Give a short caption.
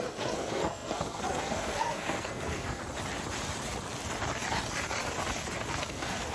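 Toboggan sliding fast down a snowy slope: a steady rushing scrape of the sled over snow, with snow spray and wind buffeting the microphone.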